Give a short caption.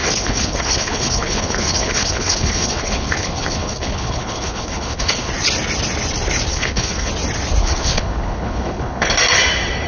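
A hand-held abrasive block rubbed back and forth along the flat of a steel kitchen-knife blade clamped in a vise, a continuous scratchy sanding sound: hand-finishing the blade surface.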